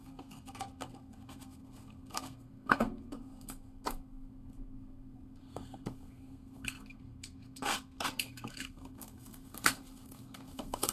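Cardboard trading-card boxes and plastic card holders being handled on a table: scattered light clicks and knocks, with a few sharper knocks now and then as the boxes are moved and picked up.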